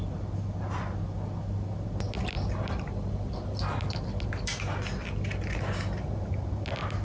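Maltipoo puppy eating at its bowl: a run of quick, crunchy mouth clicks and bites, with a few more near the end.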